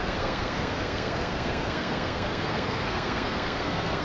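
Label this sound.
white water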